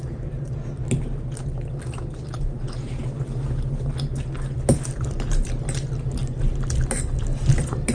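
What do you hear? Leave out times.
Close-up eating sounds: a hand squishing fried rice into saucy paneer manchurian and a fork clicking and tapping on a plate, over a steady low hum. The sound drops out briefly a few times.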